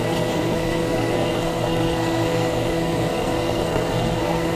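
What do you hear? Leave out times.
Steady electrical hum with a few fixed tones and a faint high whine.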